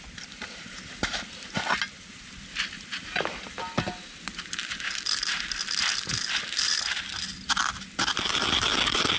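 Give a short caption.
Handling noise: scattered light clicks and crackles.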